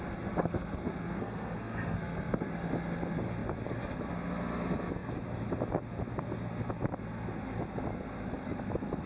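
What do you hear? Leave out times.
Auto rickshaw's small single-cylinder engine running under way, its pitch stepping up and down as it speeds up and slows. Road noise and wind come in through the open sides, with wind buffeting the microphone.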